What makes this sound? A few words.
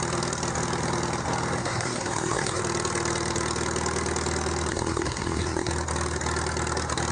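tractor engine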